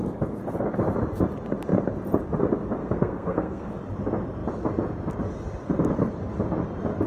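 Many fireworks bursting at once across a city, heard from afar: a continuous dense rumble of overlapping bangs and crackles with no break.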